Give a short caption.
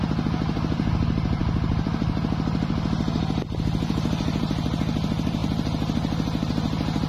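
Engine of a home-built circular sawmill running steadily at constant speed, a low, even hum with a fast pulse.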